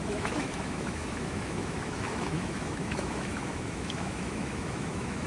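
Water sloshing and splashing as a cast net packed with fish is dragged through shallow water, over a steady rushing noise.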